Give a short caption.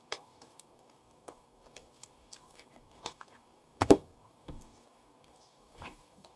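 Scattered faint clicks.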